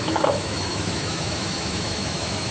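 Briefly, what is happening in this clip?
Tomato-onion masala sizzling in a kadai, an even steady hiss as the glass lid is lifted off the pan.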